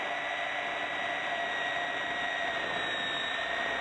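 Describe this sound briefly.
Hurricane 550 R/C helicopter's motor, drivetrain and rotors heard from an onboard camera. A steady high-pitched whine runs over a rushing whir.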